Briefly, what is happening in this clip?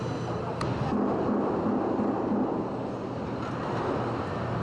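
Car assembly-line factory noise.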